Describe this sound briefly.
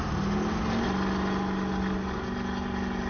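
6.6 L LLY Duramax V8 turbodiesel with a 5-inch straight-pipe exhaust, heard from inside the truck's cab while driving.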